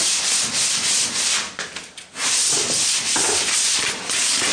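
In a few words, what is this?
sanding block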